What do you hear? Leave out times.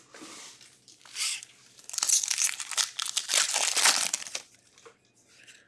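Trading-card packaging being opened: a hobby box is opened and a wrapped card pack is torn open.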